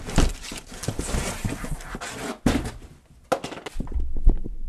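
Parcel contents being handled and unpacked: rustling with scattered knocks and clicks, then loud, low thuds and rumbling from about four seconds in.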